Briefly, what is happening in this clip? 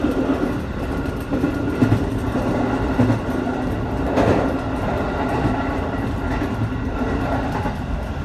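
Electric commuter train running at speed, heard from inside the front car: a steady rumble of wheels on rail with a hum from the traction motors and a few sharp rail clicks.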